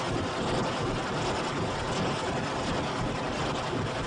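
Loud, dense, distorted roar of digitally effects-processed video audio, with no clear tune or voice, like heavy engine noise.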